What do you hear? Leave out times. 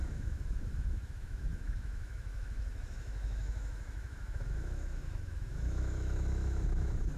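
Motorcycle engine running at low speed in town traffic, recorded from a camera on the bike, with a steady low rumble.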